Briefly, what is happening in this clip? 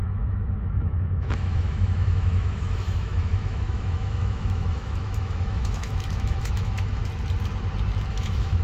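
Steady low rumble inside a passenger train carriage.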